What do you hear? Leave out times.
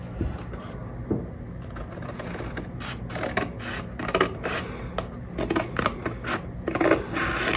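Scissors cutting thin cereal-box cardboard: a run of short, irregular snips and crunches as the blades close through the board.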